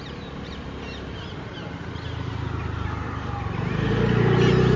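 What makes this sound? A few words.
parakeet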